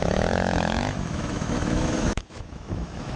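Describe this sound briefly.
Dirt bike engine revving up and down as the rider works the throttle and gears on a trail, with wind noise on the helmet microphone.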